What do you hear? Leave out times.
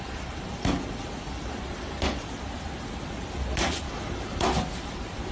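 Finger snaps.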